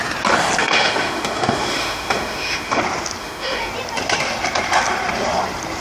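Skateboards on concrete: wheels rolling with sharp clacks of boards hitting the ground, two loud ones about half a second apart near the start, then scattered lighter ones.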